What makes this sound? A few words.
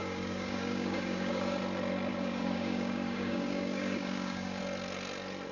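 ATV engine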